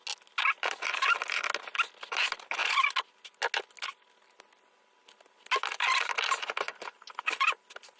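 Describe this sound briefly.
Close handling noise of small metal parts: scratchy scraping and sharp clicks in irregular spells as a hex driver works the set screw of a pinion gear on a brushless RC motor's shaft.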